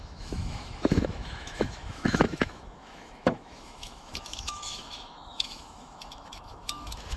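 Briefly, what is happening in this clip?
Hands working small wire crimp connectors and wiring on a tractor work light: rustling and handling noise with scattered sharp clicks and knocks.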